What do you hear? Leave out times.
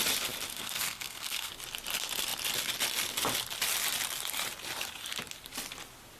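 Small plastic bag crinkling as it is handled and opened to take out a sensor module, with a few sharper crackles.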